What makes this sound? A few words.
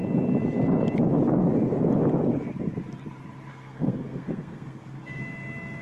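wind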